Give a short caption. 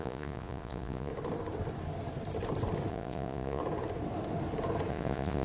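Riding noise of a road bicycle picked up by a bike-mounted camera: steady tyre and wind noise that grows louder as the bike gathers speed.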